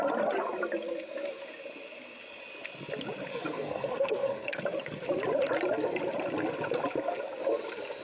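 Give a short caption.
Scuba regulator exhaust bubbles gurgling underwater in bursts as divers breathe out.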